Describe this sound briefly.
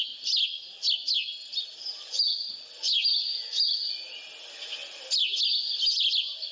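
A dense chorus of many small birds chirping rapidly and without pause.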